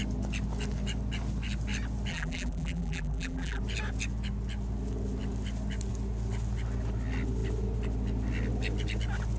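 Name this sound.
duck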